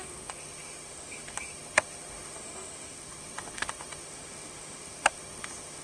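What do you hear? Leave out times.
Steady, high-pitched drone of an insect chorus, with a dozen or so scattered sharp clicks and a few faint chirps.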